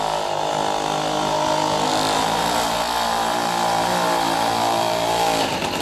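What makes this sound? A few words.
small engine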